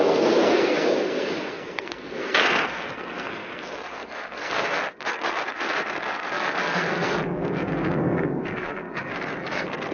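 Space Shuttle launch roar as the main engines ignite and the vehicle lifts off: a loud, dense rushing rumble. It is strongest at first, has a brief sharper burst about two and a half seconds in, then settles to a steady roar.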